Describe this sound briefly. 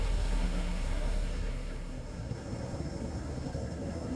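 A motor vehicle's engine running steadily.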